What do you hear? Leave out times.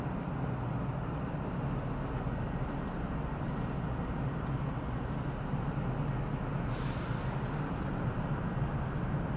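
Road traffic with heavy vehicles: a steady low engine rumble.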